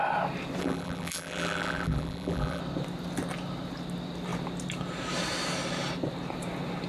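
Eating sounds from a mukbang: a brief vocal sound at the start, then a couple of sharp clicks and soft wet rustling as wooden chopsticks pick spicy-sauced noodles and vegetables out of a plastic tray.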